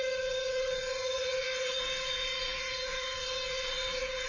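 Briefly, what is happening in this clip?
Portable handheld vacuum cleaner running at a steady pitch: a constant high motor whine over the rush of air through the nozzle.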